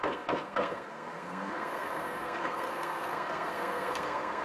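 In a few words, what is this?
door knock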